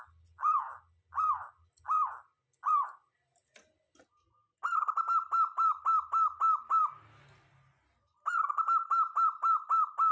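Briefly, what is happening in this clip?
Zebra dove (perkutut) cooing: a few separate notes.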